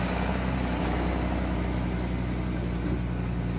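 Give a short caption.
Forestry skidder's diesel engine running steadily as it drags a bundle of logs on its cable.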